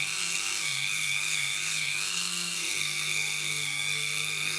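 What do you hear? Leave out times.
Dremel rotary tool with a polishing tip spinning inside the chamber of a .45 1911 barrel, polishing the chamber.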